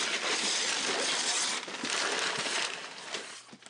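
Glossy pink gift-wrapping paper being torn and ripped off a large cardboard box: loud, continuous tearing and crinkling that thins out to scattered crinkles near the end.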